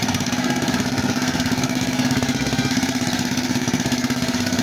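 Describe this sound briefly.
A mud boat tiller's engine runs steadily as the machine works the flooded paddy.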